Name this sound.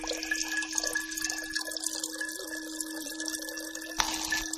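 water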